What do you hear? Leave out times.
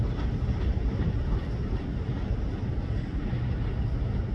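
MTA R211A subway train running on the rails.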